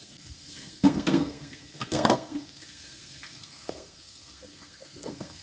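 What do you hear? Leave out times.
Kitchen clatter: a frying pan, its glass lid and dishes knocking and clinking now and then.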